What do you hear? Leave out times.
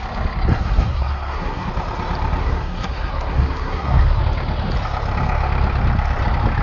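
Four-cylinder diesel engine of a Belarus MTS-50 tractor running steadily as it pushes snow, heard from some way off, mixed with wind rumbling on the microphone.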